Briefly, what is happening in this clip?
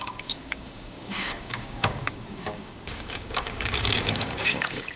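Raw wool being pulled and worked through the wire teeth of a hand wool comb: a continuous run of irregular scratchy clicks and rustles.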